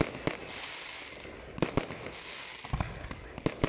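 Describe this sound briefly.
Fireworks display: aerial shells bursting as a run of about eight sharp bangs, some in quick pairs, with a steady high hiss between them.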